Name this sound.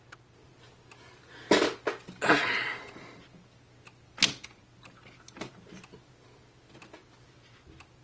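strobe light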